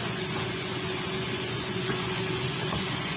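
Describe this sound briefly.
Chicken pieces sizzling in a covered wok on an induction cooktop, over a steady hum that fits the cooktop's cooling fan.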